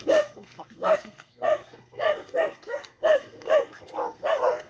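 A dog barking repeatedly, two or three short barks a second.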